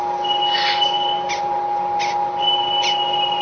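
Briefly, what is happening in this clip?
Newly hatched African grey parrot chick peeping.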